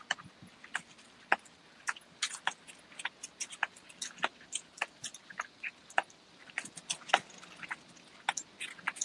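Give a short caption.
Small dogs' claws clicking on paving bricks as they walk on leashes.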